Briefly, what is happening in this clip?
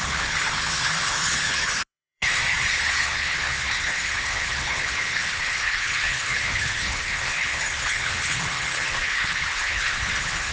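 A Bosch power drill spins a 100 mm diamond-segmented cup grinding wheel against a brick-and-concrete wall, giving a steady, loud grinding noise.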